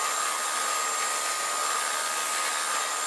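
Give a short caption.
Drill press spinning a sanding drum against the edge of a wooden spatula blank.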